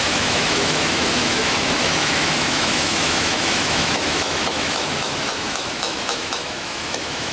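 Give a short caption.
Mutton karahi sizzling in a wok over a gas burner: a steady, even hiss.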